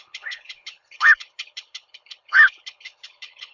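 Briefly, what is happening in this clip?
Black-crowned night herons calling.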